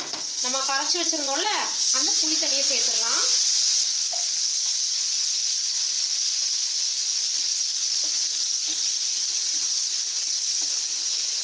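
Garlic kuzhambu gravy sizzling in a nonstick frying pan as it is stirred with a wooden spatula, a steady frying hiss throughout. A voice talks for a few seconds about half a second in.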